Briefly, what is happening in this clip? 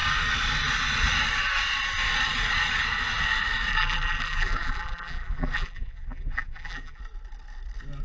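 Zipline trolley pulleys running along a steel cable under a rider's weight, with wind buffeting the microphone.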